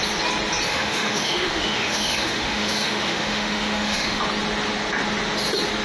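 Outdoor ambience with a steady low hum and scattered faint chirps, then two short sharp chirps about five seconds in, the second one the loudest.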